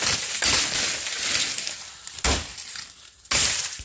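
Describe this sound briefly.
Repeated chopping with a blade.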